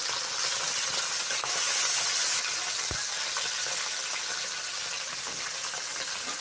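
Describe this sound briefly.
Whole round scad (galunggong) frying in hot oil in a wok.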